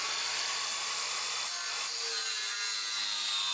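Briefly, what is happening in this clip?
Makita 18V cordless angle grinder with a cutting disc cutting through a steel car drive shaft: a high motor whine over the grinding of disc on metal. It runs in two cuts.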